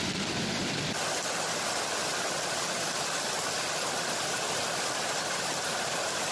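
Heavy rain falling steadily on leaves and foliage, a constant even hiss.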